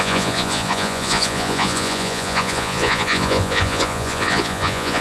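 Spotted hyenas feeding on a giraffe carcass: irregular sharp crunching and cracking as they chew and tear at bone and hide, with a brief low animal sound at the very start.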